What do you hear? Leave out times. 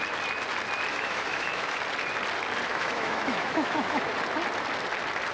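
Large audience applauding steadily.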